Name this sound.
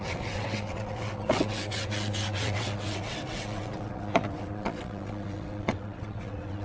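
cloth wiping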